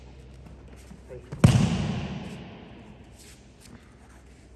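A judoka thrown with kouchi gari landing on the tatami in a breakfall: one loud slapping thud a little over a second in, echoing through the large hall as it dies away over about a second and a half.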